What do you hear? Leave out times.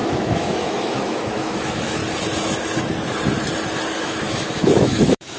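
Vacuum cleaner running steadily as its hose nozzle is worked over a car seat, with a steady hum under the rushing air.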